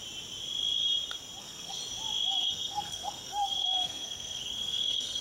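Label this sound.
insects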